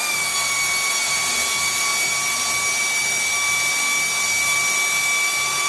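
Power tool tightening the frame bracket bolts: it starts abruptly with a loud, steady, high whine and hiss and runs without a break.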